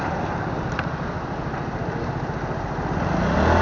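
Motorbike engine running at low revs as it rolls slowly, then picking up and growing louder near the end.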